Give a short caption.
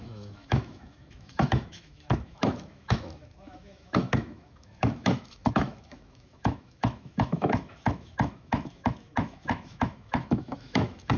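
Knife chopping on a wooden chopping board, repeated sharp strokes.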